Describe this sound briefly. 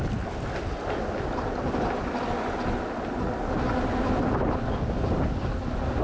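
Wind buffeting the microphone on a Super73 electric bike being ridden at speed, over a steady low hum from the bike's electric motor.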